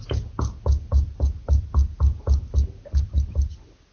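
A steady run of light taps or knocks, about three a second, each with a dull low thud, stopping about three and a half seconds in.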